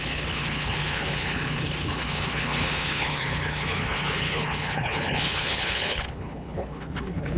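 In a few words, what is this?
shearing machine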